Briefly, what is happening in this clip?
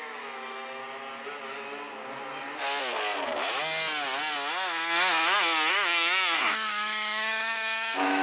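Repsol Honda MotoGP bike's engine revving.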